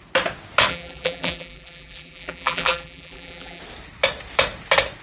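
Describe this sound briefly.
Frying pan and rubber spatula knocking and scraping as setting eggs are pushed into the centre of the pan: a string of short, sharp knocks in three bursts.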